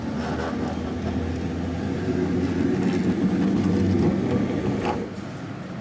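Historic tram pulling away and passing close by: steady hum of its motors and the rumble of wheels on the rails, with a few clicks over the track, growing louder. The sound drops off sharply about five and a half seconds in.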